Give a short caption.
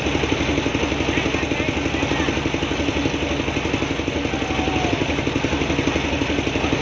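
Engine of a homemade sawmill running steadily at idle with a fast, even beat, the saw unloaded while no log is being cut.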